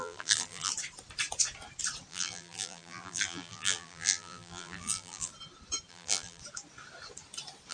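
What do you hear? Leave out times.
A fresh petai (stink bean) pod being split and peeled apart by hand: faint, irregular little snaps and crackles, mixed with quiet chewing.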